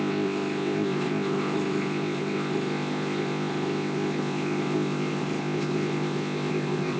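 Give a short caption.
Aquarium pump running with a steady electric hum of several even tones over a faint hiss.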